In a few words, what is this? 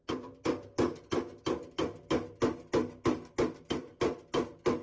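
hammer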